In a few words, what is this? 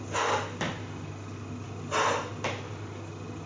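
breathing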